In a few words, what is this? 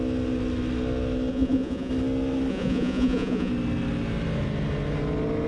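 motorcycle engine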